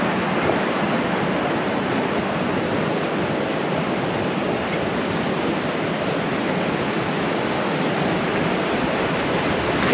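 A steady, even rush of outdoor background noise, with rustling and scuffing near the end.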